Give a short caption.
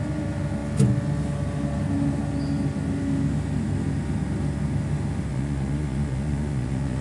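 Steady hum of a running 35 kW electric pump motor and its star-delta starter panel, with several steady tones over a low rumble.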